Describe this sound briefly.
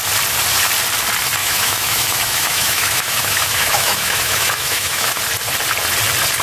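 Tail piece of an ikan semah fish frying in hot oil in a shallow pan: a loud, steady sizzle full of fine crackling, starting as the fish goes into the oil.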